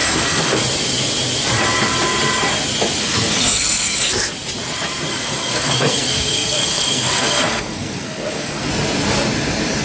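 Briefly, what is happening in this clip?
Bridgeport HMC 700 horizontal machining centre running, heard from inside its enclosure.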